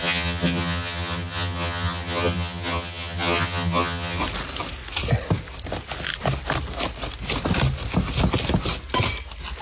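Dry bamboo leaf litter and papery sheaths crackling and rustling, with irregular sharp snaps and knocks, as a gloved hand works among the stems at the base of a wild bamboo clump.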